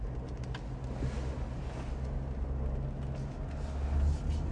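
2004 Chevy Avalanche's 5.3-litre V8 and drivetrain running as the truck drives, heard from inside the cab: a steady low drone that swells slightly about four seconds in. No strong power-steering whine stands out.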